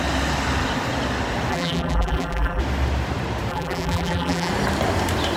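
Street ambience: a steady low hum of traffic, with a few faint high chirps.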